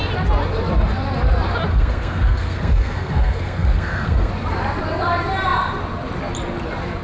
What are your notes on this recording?
Aggregation street theater, Hip-hop competitions, The crowd, Binaural recordings, Sony PCM D50 + Soundman OKM II